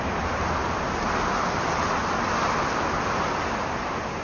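Steady rushing noise of wind and sea wash, swelling and easing gently and slowly fading near the end.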